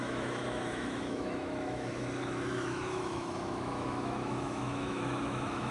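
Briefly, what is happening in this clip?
Two tractor diesel engines, a Ford 3600 and a Sonalika 60, running hard under load as they pull against each other in a tug-of-war.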